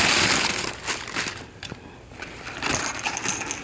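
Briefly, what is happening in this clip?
Red tissue paper crinkling and rustling in three bursts as it is pulled out of a paper gift bag by hand.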